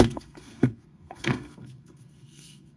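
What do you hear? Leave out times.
Mechanical keyboard with clicky blue switches being typed on fast, in dense runs of keystrokes with a few louder single strokes among them, over a steady low hum.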